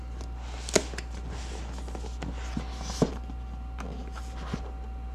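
Cardboard retail box being handled and turned over: scraping and rustling with a few knocks, the loudest a sharp knock about a second in.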